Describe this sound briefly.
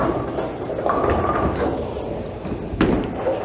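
Bowling alley ambience in a large hall: a few sharp thuds and knocks of balls and pins on the lanes, over a background murmur of distant voices.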